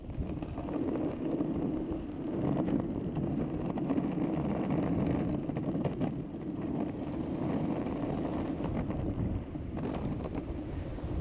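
Wind rushing over the microphone, with the steady rumble of electric skateboard wheels rolling on street pavement and a few faint ticks from bumps in the road.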